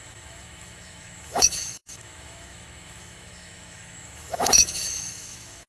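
Metal fairway wood striking a golf ball off the turf, twice, about three seconds apart: each a sharp crack with a short metallic ring.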